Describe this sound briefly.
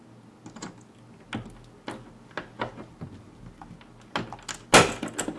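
A screwdriver prying and twisting in a Defiant deadbolt's lock cylinder.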